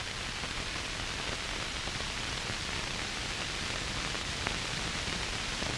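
Steady hiss of an old film soundtrack, with two faint clicks, one just after the start and one about four and a half seconds in.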